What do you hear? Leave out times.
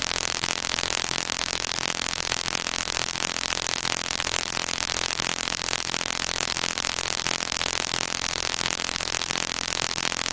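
Steady static hiss, unchanging throughout, with no other sound standing out.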